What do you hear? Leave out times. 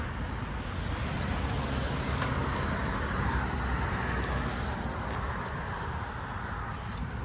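Road traffic: cars passing through an intersection one after another, tyre and engine noise swelling and fading over a low steady hum.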